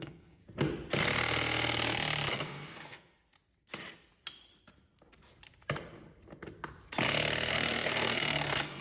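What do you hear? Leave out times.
Cordless impact wrench hammering tractor wheel nuts loose.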